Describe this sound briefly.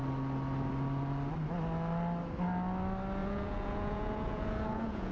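Yamaha FZ-09 motorcycle's three-cylinder engine running at road speed.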